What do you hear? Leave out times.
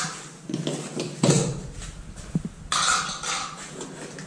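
Handling noises from a delivered parcel: irregular knocks and clatter.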